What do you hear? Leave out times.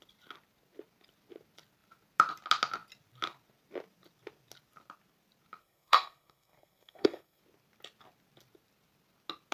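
Close-up biting and chewing of a hard, dry grey chunk of slate-like clay: sharp, crisp crunches at irregular intervals, in clusters with short quiet gaps between.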